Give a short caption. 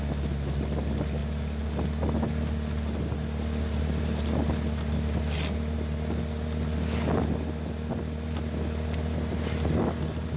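Vehicle engine running steadily while moving along a road, with wind buffeting the microphone.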